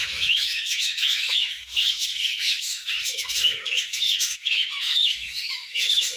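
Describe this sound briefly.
A flock of budgerigars chattering and chirping nonstop, many birds calling over one another, with a few brief low thuds.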